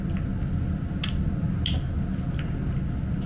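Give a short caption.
Someone chewing and eating, with scattered small wet clicks and squishy mouth sounds over a steady low hum.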